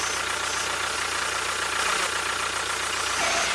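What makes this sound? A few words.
engine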